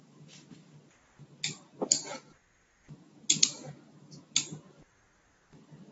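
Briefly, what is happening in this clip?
Sparse clicking from working a computer.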